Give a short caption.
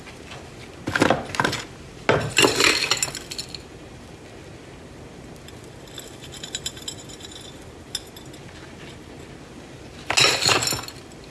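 Small hand trowel scooping potting soil and scraping and clinking against a ceramic pot, in a few short bursts.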